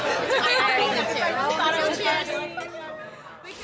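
Several people laughing and chattering over one another in a lively room, cut off abruptly near the end.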